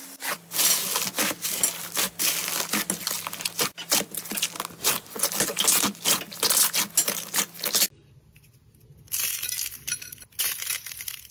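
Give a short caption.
Close-up ASMR sounds of hands squeezing and pressing slime and crumbling dry clay: dense crackling and crunching.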